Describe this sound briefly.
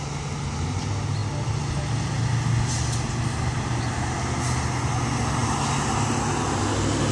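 IC CE school bus engines running steadily as the buses idle and move off.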